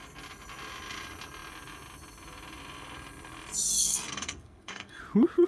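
Homemade truck-bed crane creaking steadily for about four seconds as its boom and load swing, followed by a short hiss about three and a half seconds in. Near the end come four short, loud pitched creaks.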